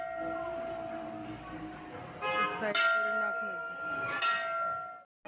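Hanging brass temple bell at a Hindu shrine's entrance, struck four times, each strike ringing on in a long, steady tone. The sound cuts off suddenly near the end.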